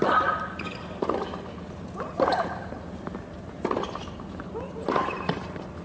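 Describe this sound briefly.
Tennis rally on a hard court.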